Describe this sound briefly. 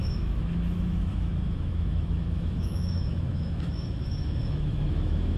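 A large engine running steadily, a low drone whose pitch shifts slightly, with a few short bird chirps above it.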